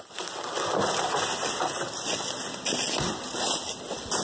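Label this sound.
hatchet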